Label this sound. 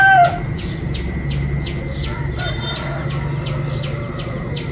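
rooster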